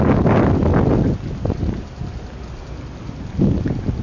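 Wind buffeting the microphone: a loud rushing gust for the first second or so, easing off, then a shorter gust near the end.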